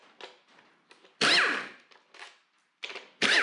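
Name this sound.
impact driver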